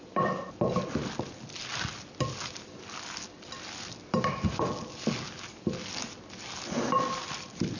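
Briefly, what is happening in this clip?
Wooden spatula stirring a grated zucchini, carrot and chickpea mixture in a glass mixing bowl: soft rustling and squishing of the shredded vegetables, with repeated sharp knocks of the wood against the glass, some ringing briefly.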